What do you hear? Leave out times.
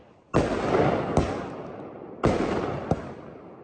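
A multi-shot consumer firework cake firing aerial shells.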